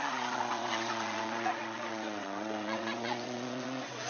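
Drift car's engine held high in the revs through a long sideways slide: a steady engine note that sags slightly about halfway and climbs back. The rear tyres skid underneath it.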